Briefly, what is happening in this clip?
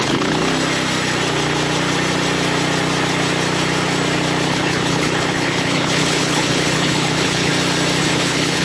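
Engine of a Norwood LumberMate LM29 portable bandsaw mill running steadily as the band blade cuts along a beech log, its pitch shifting a little with load.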